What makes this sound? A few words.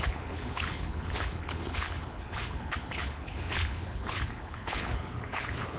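footsteps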